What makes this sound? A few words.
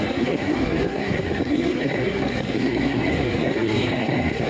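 motorcycle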